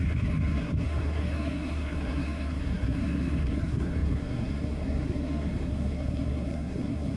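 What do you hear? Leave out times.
Dacia Duster 3 SUV with the 1.2 TCe three-cylinder mild-hybrid petrol engine running at low speed as it drives slowly along a dirt track: a steady low hum.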